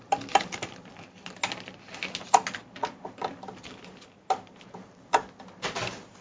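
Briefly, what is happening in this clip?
Irregular light clicks and taps of small R2-D2 model kit parts being handled and fitted together.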